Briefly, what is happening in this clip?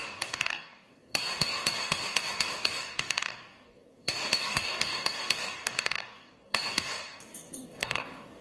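Small ball-peen hammer tapping quickly and lightly on a cold, annealed steel knife blank against an anvil, straightening out a bend left by shearing.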